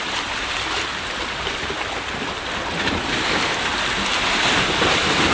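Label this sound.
ocean waves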